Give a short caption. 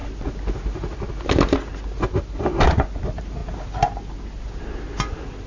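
Long fingernails tapping and scratching on the lid of a metal biscuit tin: scattered sharp clicks.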